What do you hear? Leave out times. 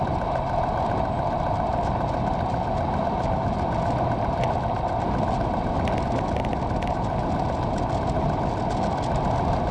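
Steady road and wind noise from a road bike riding on wet asphalt, picked up by a handlebar-mounted camera: a constant hum of tyres and rushing air, with scattered faint ticks.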